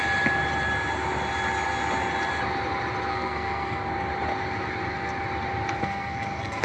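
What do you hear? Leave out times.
Steady hum and rumble of motor vehicles in the background, with a few faint steady whining tones in the first part, and a single sharp knock late on.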